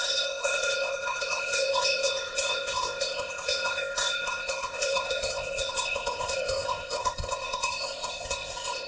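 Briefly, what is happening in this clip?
Many cowbells worn by cows clanking and ringing together at several different pitches, overlapping without pause.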